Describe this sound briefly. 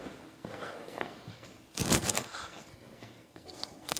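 Short clinks and knocks of small hard parts being picked up and handled, in three brief clusters.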